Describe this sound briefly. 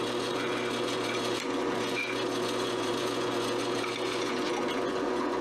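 Drill press running, its twist bit cutting through a metal plate with a steady motor hum and a grinding, scraping sound that swells and eases as the bit bites.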